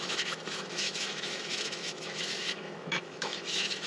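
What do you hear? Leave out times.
Cloth rag wiping and rubbing finish onto a small turned cherry wood scoop.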